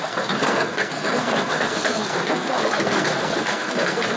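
Golf-ball-size hail pelting down in a heavy storm: a dense, steady clatter of hailstones striking the ground and parked cars over the hiss of rain.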